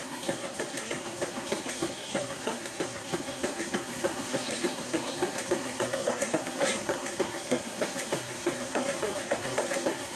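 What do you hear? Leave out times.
Old hand-cranked Singer sewing machine running.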